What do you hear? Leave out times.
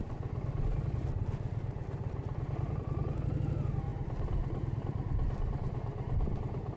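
Indian Challenger V-twin motorcycle engine running as the bike rides along a dirt track, its note rising and falling a little with the throttle.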